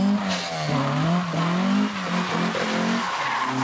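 Datsun 510's engine revving, its pitch rising and falling over and over under throttle, while the rear tyres squeal and scrub as the car slides sideways.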